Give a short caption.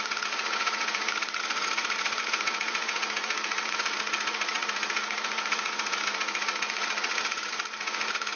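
A steady mechanical whir over even hiss, a small motor running without change in speed or load.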